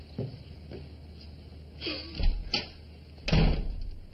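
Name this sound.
doorbell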